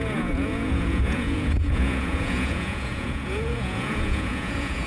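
Yamaha YZ125 two-stroke single-cylinder engine revving as the dirt bike rides a motocross track, heard from the bike's onboard camera; the pitch rises and falls near the start. A sharp thump about two seconds in.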